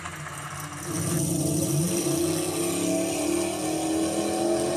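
Car engine running and accelerating. It grows louder about a second in, then holds a steady note that rises slowly in pitch.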